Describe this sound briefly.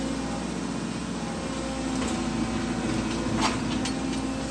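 Hydraulic excavator running with a steady hum and whine while it holds a suspended concrete culvert cover.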